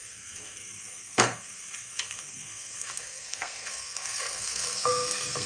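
A single sharp knock about one and a half seconds in, then chopped onions frying in oil in an aluminium pot, the sizzle growing louder from about halfway as a wooden spoon stirs them. The onions are being cooked toward golden brown.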